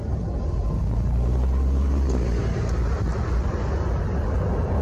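Twin-engine jet airliner's engines running on the runway: a loud, steady rumble that swells a little about a second in.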